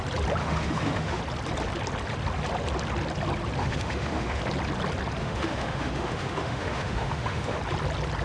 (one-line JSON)
{"title": "wülfrath, oberdüssler weg, düsselbach", "date": "2008-06-24 22:58:00", "description": "frühjahr 07 nachmittags - fluss der noch kleinen düssel unter autobahnbrücke nahe strasse\nSpring 2007 in the late afternoon. The peaceful gurgling of a small river appearing under a long highway bridge nearbye a street\nproject - :resonanzenen - neanderland soundmap nrw - sound in public spaces - in & outdoor nearfield recordings", "latitude": "51.28", "longitude": "7.08", "altitude": "178", "timezone": "Europe/Berlin"}